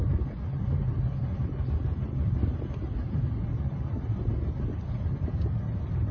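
Small boat's engine running under way, a steady low rumble that cuts in suddenly just after the start.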